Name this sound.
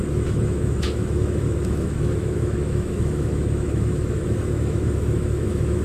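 background rumble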